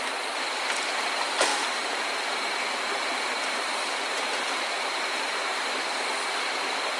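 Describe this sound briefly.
Steady insect trilling high over a constant hiss.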